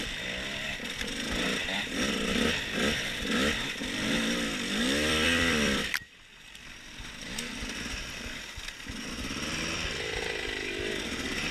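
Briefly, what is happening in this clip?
Dirt bike engine revving up and down as it is ridden over a woodland trail, the pitch rising and falling with the throttle.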